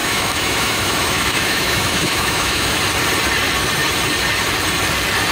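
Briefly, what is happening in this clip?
Sandblasting gun blasting abrasive at small metal parts: a steady hiss of air and grit stripping paint and rust to bare metal.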